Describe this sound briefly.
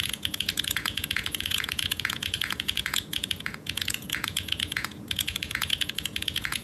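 Clacky typing on a Neo65 65% mechanical keyboard with factory-lubed Kailh BCP linear switches on a carbon fiber plate, no foam: fast, steady key strikes.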